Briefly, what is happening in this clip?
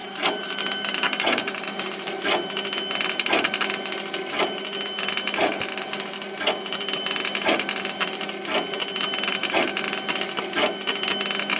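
Laser engraver working on a spotted gum board.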